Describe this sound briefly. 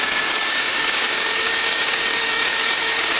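Electric die grinder with a small pink grinding stone, mounted on a lathe tool post, running with a high steady whine while it grinds a spinning tap into an endmill.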